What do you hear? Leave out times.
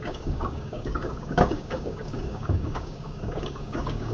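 Toy washing machine running a wash: a small motor turning the drum under a steady low hum, with water sloshing and irregular knocks and clatters as the wet laundry tumbles.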